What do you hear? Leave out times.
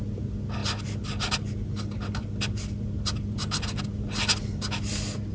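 A felt-tip highlighter stroked back and forth across paper, many short strokes in quick succession, over a steady low hum.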